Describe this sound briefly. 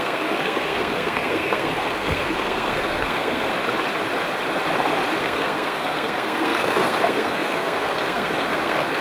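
Shallow stream flowing over rocks and riffles: a steady rush of water.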